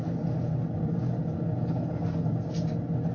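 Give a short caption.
Home-made wood pellet rocket stove burning hard with a steady low rumble, with sharp crackles here and there.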